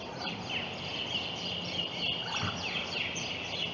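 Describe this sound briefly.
Birds chirping over a steady outdoor ambience hiss.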